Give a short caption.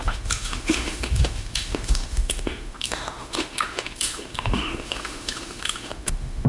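Close-miked chewing, with wet mouth clicks and smacks, as someone eats fresh fruit.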